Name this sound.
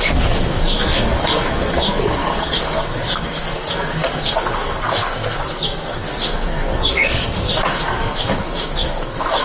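bird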